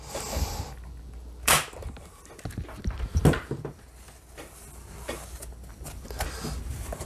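Corded electric staple gun firing a staple through fabric into a pressing board: one sharp, loud snap about two seconds in. Then a second knock and a few lighter clicks and rustles as the fabric is handled.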